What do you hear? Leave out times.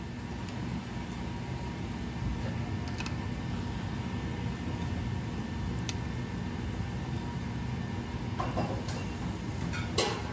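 Steady low rumble of a restaurant kitchen's lit gas range while pans simmer.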